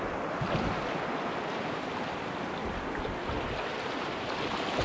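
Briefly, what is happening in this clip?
Whitewater rapids rushing steadily, a continuous hiss-and-roar of moving water, with a few faint low knocks scattered through.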